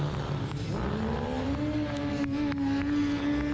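Stunt motorcycle's engine revving up about half a second in and then held steady at high revs while the rider holds a wheelie.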